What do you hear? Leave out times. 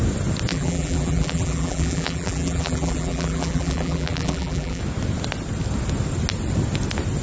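Wood campfire crackling.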